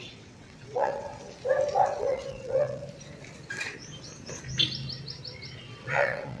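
Outdoor ambience of birds chirping, with a rapid run of high chirps about four and a half seconds in. Several louder, lower calls come between a half and two and a half seconds in and again near the end.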